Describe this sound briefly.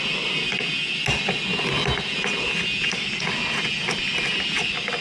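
Phillips screwdriver undoing the small screws inside a plastic CCTV bullet camera housing: many light, irregular clicks and ticks as the tip seats and turns in the screw heads.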